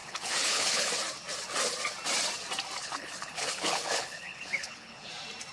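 Outdoor ambience: irregular rustling noises that fade about four seconds in, leaving a faint steady high whine.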